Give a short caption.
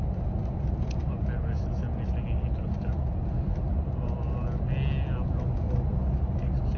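Steady low drone of a Megabus coach's engine and tyres at motorway speed, heard from inside the passenger cabin.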